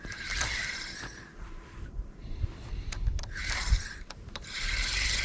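Spinning rod and reel being fished: hissing whirs of the reel and line, and a few sharp clicks around the middle.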